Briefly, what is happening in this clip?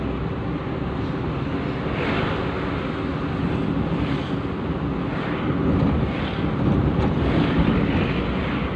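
Steady road and engine noise of a car driving at speed, heard from inside its cabin, with some wind.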